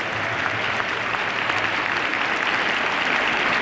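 Audience applauding steadily, growing slightly louder.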